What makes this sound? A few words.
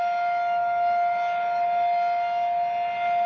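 siren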